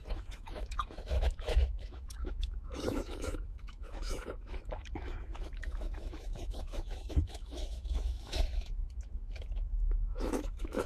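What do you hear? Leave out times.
A metal spoon scoops and scrapes the flesh of a halved watermelon, with close-up wet crunching and chewing of the watermelon in the mouth.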